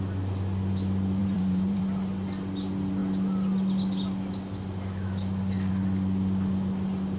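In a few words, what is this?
birds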